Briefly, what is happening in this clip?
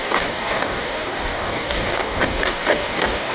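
Beaver gnawing into a tree trunk.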